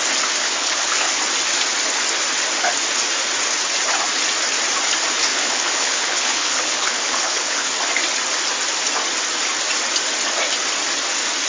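Rain falling steadily: a soft, even hiss with scattered faint drips.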